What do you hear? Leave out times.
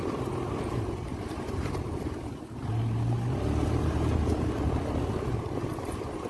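Motor scooter engine running under way over a dirt track, its note swelling and easing with the throttle, with occasional knocks and rattles from bumps.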